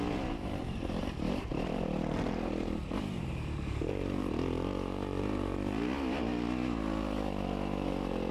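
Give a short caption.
Off-road vehicle engine running continuously under changing throttle, its pitch rising and falling over and over as it speeds up and eases off.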